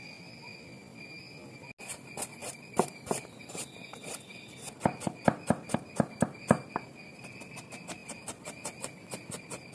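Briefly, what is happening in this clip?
A large steel chef's knife chopping garlic on a wooden cutting board.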